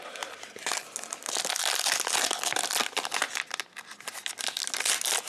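Foil trading-card booster pack crinkling as it is torn open by hand, in dense crackling stretches with a brief lull about four seconds in.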